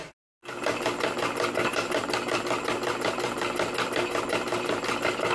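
Small electric motor driving a homemade plastic two-stroke engine model, its moving parts clicking rapidly and evenly, about ten clicks a second, over a steady hum.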